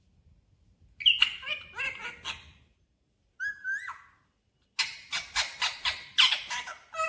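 Rose-ringed parakeet squawking and chattering in short bursts of pitched, gliding calls. The calls start about a second in, and in the second half they become a quick run of sharp squawks, several a second.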